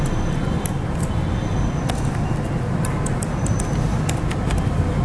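Computer keyboard keystrokes: scattered, irregular short clicks as a line of code is typed, over a steady low hum.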